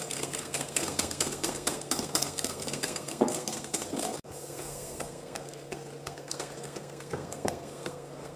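Wire balloon whisk beating egg white, sugar and lemon juice by hand in a glass bowl: rapid, steady clicking of the wires against the glass as the icing is whipped until foamy and white. The clicking gets quieter about halfway through.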